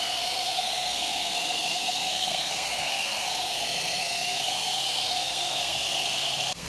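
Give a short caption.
Self-service car wash foam lance spraying washing foam onto a car.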